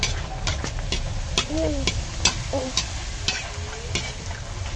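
Puchka deep-frying in very hot oil in a wok, sizzling with irregular crackles, while a perforated metal skimmer stirs and flips them in the pan as they puff up.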